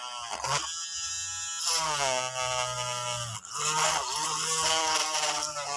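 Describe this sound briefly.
Mini electric rotary drill whining as it drills small holes through a clear plastic panel, its pitch sagging and recovering as the bit bites and frees.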